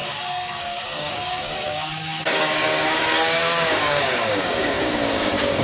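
Chainsaw running while cutting up a fallen banyan tree. It is steady at first, turns abruptly louder about two and a half seconds in, then its pitch sags and wavers as it works through the wood.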